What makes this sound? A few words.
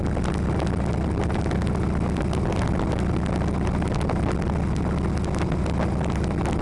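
motorcycle engine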